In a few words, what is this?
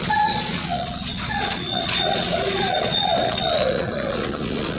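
puppy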